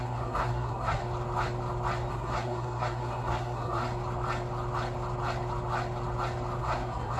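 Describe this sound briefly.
Electrolux Turbo Economia LTE06 6 kg top-loading washing machine running, a steady motor hum with a fine rapid chatter over it.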